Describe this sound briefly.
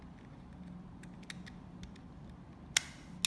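Small plastic clicks and ticks as a needle is fitted by hand into a plastic nozzle.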